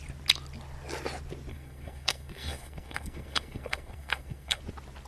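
Close-miked chewing of a mouthful of spicy chicken bulgogi wrapped in pickled radish: wet mouth clicks and soft crunches scattered through, over a faint steady low hum.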